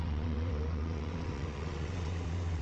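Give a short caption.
Diesel engine of a JCB tracked excavator running steadily as it digs and swings, with an occasional knock from the bucket.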